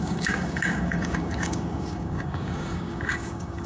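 A few light metallic clicks as hands work the rocker arm and adjustable checking pushrod on an LS cylinder head, two close together about half a second in and a fainter one past three seconds, over a faint steady background hum.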